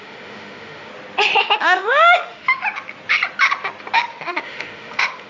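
A small boy and a woman laughing together in a run of short giggling bursts, starting about a second in, with a cry of "aray" (ouch) among them.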